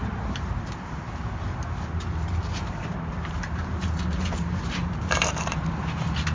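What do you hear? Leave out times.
Footsteps on asphalt with scattered light clicks and jingles of things being handled, over a steady low hum.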